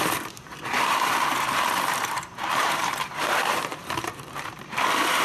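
A cardboard pasta box being handled, with dry rotini rattling inside, in several short rustling bursts.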